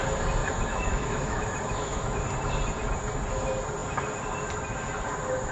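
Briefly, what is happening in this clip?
Forest ambience.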